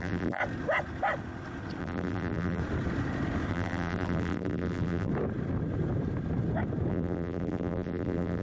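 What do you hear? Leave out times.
Steady wind buffeting the microphone on a small boat moving across choppy lake water.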